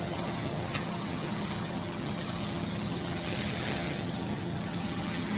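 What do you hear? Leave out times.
Engine-driven paddy thresher running steadily at an even pitch while threshed rice grain pours from its chute into a metal basin.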